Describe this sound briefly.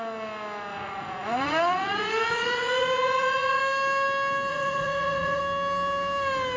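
Federal Signal Model 2 single-tone chopper siren sounding its Attack signal.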